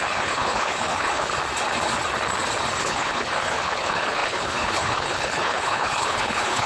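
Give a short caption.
Passenger train coach running at speed, heard at an open window or door: a steady rushing rumble with scattered sharp clacks of the wheels over the rails.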